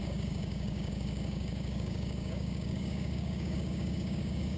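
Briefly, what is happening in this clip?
Vehicle engine running steadily while driving, heard from a camera mounted on the vehicle.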